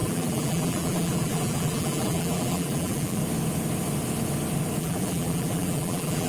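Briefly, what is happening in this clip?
Light propeller aircraft's piston engine and propeller droning steadily in cruise, heard inside the cabin, with a constant hum over a thick rush of air and engine noise.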